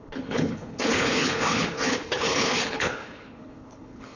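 A power tool running in several short bursts, a fast mechanical rattle, lasting about two seconds.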